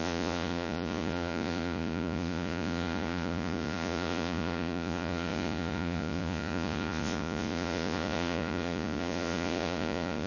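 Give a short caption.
Double-stack container freight train rolling past close by: a steady loud rumble of the well cars, with wheels clacking over rail joints.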